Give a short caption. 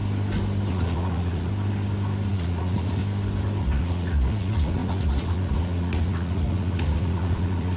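A steady low hum, with scattered small clicks and rustles of hands handling a newborn puppy on a paper underpad and working metal hemostat clamps.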